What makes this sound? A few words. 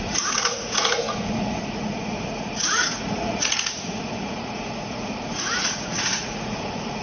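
air tool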